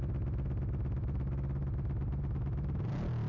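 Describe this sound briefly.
2012 Kawasaki ER-6n's 649 cc parallel-twin engine through a full-system Akrapovic exhaust, loud at idle and blipped on the throttle.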